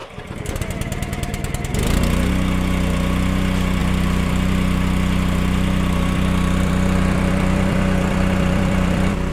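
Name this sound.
petrol engine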